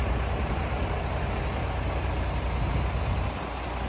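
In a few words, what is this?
truck engine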